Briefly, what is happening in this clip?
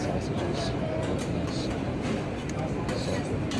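Metal serving spoons clinking and scraping against steel buffet pans and a plate, with scattered sharp clinks over a steady murmur of background chatter.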